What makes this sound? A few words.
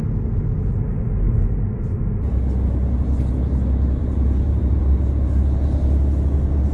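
vehicle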